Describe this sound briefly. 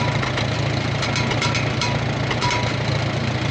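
1941 Farmall M tractor's four-cylinder engine running steadily, with scattered sharp ticks over its steady low sound.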